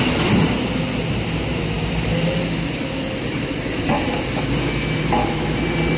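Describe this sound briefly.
Wheel loader's diesel engine running steadily as it works the quarry floor, with a few short knocks.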